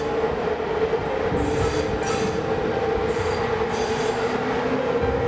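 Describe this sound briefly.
Class 461 electric locomotive hauling passenger coaches slowly past at close range, with a steady hum and the clatter of wheels over the rails.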